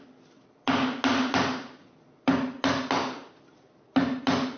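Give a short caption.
Mallet striking a bench chisel, chopping out the waste between dovetails at the baseline: sharp wooden knocks in quick groups of three or four, about a dozen blows in all.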